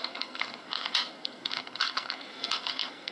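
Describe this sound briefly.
Quick, irregular plastic clicks and clacks from a LanLan 2x2 puzzle cube being turned and handled in the hands, like typing.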